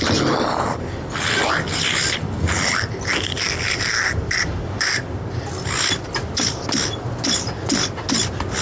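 A person's short gasps, grunts and breathy cries, coming quicker, about two a second, in the second half, over a steady low rumble from the train.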